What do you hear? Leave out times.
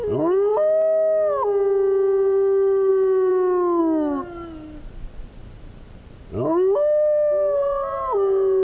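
Italian wolf howling.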